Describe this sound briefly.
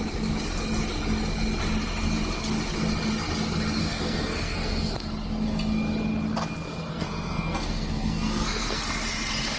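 Volvo asphalt paver's diesel engine running steadily under a constant machinery din.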